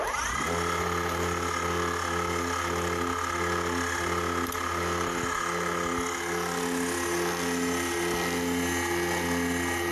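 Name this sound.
motor-generator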